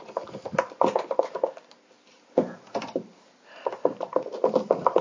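Wooden spoon beating thick spätzle dough in a stainless steel bowl: an irregular run of wet slaps and knocks, with a short pause about two seconds in. The beating goes on until the dough comes cleanly off the spoon without lumps.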